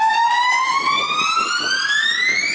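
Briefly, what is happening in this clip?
Police car siren sounding a slow wail.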